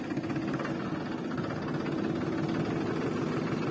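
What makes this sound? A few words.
engine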